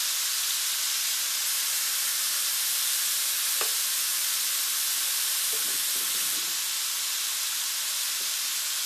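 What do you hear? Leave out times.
Ribeye steaks sizzling on the hot plate of an Oster ceramic electric reversible grill, a steady hiss. A couple of light clicks come late on.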